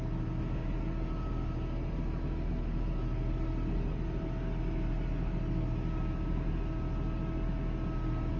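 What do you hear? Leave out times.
Kubota L3560 tractor's diesel engine running steadily as the tractor drives along, heard from inside the cab.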